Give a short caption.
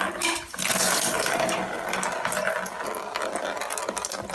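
Wort pouring from a siphon tube into a plastic fermenter bucket.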